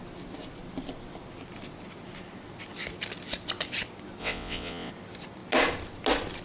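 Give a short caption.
A deck of playing cards being cut in the hands: soft card clicks and rustles.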